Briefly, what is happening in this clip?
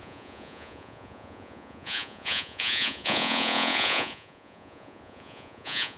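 Power drill driving screws through a wooden strip that holds down a canvas panel.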